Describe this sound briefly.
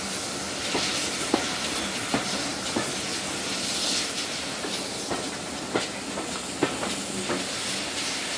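Heritage railway train running along the line, its wheels clicking over rail joints under a steady rushing hiss.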